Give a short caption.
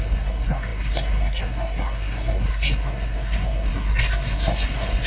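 Small birds chirping.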